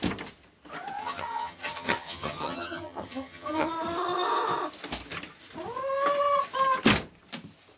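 Domestic hens clucking and making several drawn-out calls, the longest lasting about a second, with short knocks and scuffling between the calls.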